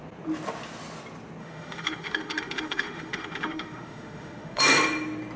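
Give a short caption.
Hammer blows on a steel driver tube, seating the clutch assembly in a Twin Disc MG509 marine gearbox.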